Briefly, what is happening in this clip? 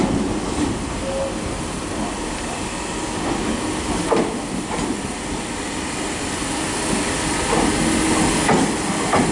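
Class 313 electric multiple unit standing at the platform.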